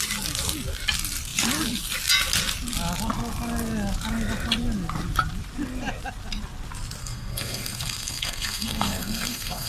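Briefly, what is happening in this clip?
Crackling and snapping of a burning pile of cut brush, with scattered sharp pops under distant voices.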